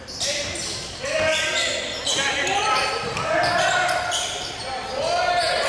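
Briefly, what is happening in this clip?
Basketball being dribbled on a hardwood gym floor during play, the bounces echoing in a large hall, mixed with indistinct shouts and chatter from players and spectators.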